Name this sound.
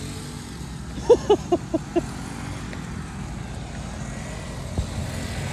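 dirt bike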